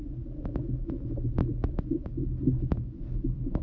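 Underwater sound picked up by a submerged GoPro Hero8 Black in a river: a muffled low rumble with about ten sharp clicks at uneven intervals.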